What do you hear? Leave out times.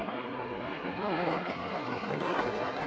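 F-15E Strike Eagle's jet engines running at high power as it takes off, swelling and crackling.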